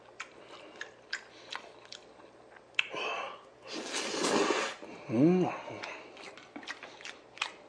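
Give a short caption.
Close-up eating sounds.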